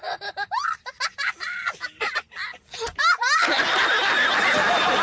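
Women shrieking and laughing, startled by a fake snake. At first there are separate squeals and laughs; about three seconds in they swell into a loud jumble of many voices screaming and laughing at once.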